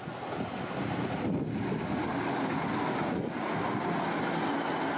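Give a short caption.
NSW TrainLink Xplorer diesel multiple unit passing close at speed.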